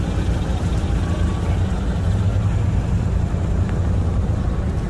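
Car engine idling steadily, a low even rumble.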